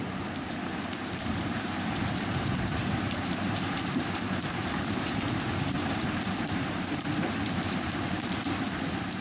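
Steady rain falling on a paved square: an even hiss with many sharp ticks of single drops hitting close by. It fades out near the end.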